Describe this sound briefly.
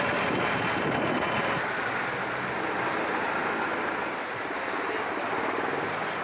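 Long-tail boat's engine running while under way, with a wash of wind and water noise.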